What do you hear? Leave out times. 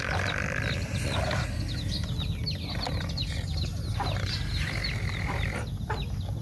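Chickens clucking and peeping, a steady run of many short high calls.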